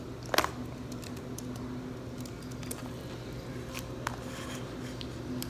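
Light clicks and taps from a handheld recording device being handled close to the microphone, with one sharper click about half a second in, over a faint steady low hum.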